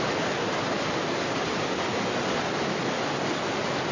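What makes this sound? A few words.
rushing water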